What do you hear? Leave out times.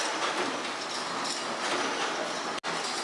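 Mechanical power presses stamping and curling tin-can rings from metal strip: a loud, continuous metallic clatter of rapid, repeated press strokes. The sound cuts out for an instant several times.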